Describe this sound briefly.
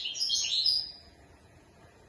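Caged European goldfinch of the large 'major' race singing.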